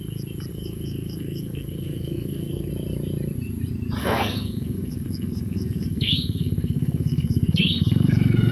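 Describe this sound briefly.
Evening chorus of frogs and insects.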